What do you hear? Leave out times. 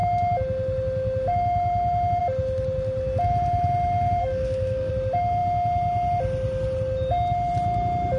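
Indonesian railway level-crossing warning alarm sounding while the barriers are down.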